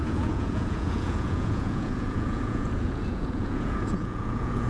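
Motorcycle running steadily while being ridden, with a heavy low wind rumble on the rider's microphone. The sound cuts out completely for a moment near the end.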